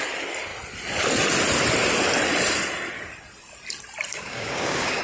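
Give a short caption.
Shallow seawater washing and sloshing around the legs in rising and falling swells.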